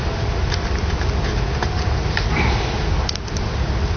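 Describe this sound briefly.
Handwork on small thorny twigs, likely cutting and carving thorns with a knife: scattered light clicks and scrapes, with three sharper snaps, over a low steady rumble.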